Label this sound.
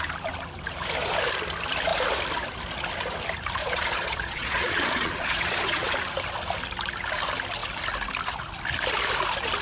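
pool water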